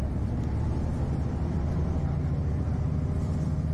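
Cummins ISB 6.7-litre diesel of a 2009 NABI 40-LFW hybrid bus with Allison EP40 hybrid drive running, heard from inside the passenger cabin as a steady low drone.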